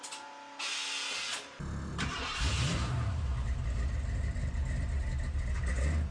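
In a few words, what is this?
truck engine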